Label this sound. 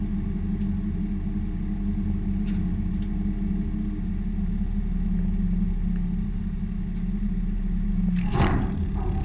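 tractor engine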